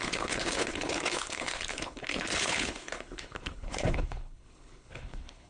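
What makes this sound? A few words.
plastic bag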